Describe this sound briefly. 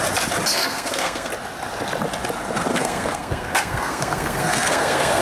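Skateboard wheels rolling on smooth concrete, a continuous rough rumble, with sharp clacks of the board hitting the ground during flip-trick attempts.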